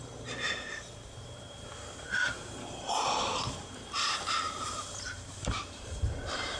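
Hushed breaths and whispers from people close to the microphone, in a handful of short soft bursts, over a faint steady low hum, with one sharp click about five and a half seconds in.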